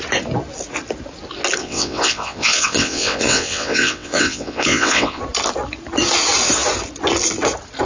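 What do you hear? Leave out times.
Eating sounds of two people having noodles with forks: irregular clicks and scrapes of metal forks against ceramic plates, with chewing and noodles being slurped in.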